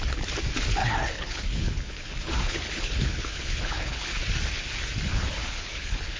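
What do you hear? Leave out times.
Canyon Grizl gravel bike riding a forest trail covered in dry fallen leaves: the tyres rush and crackle through the leaf litter in a steady noise without let-up.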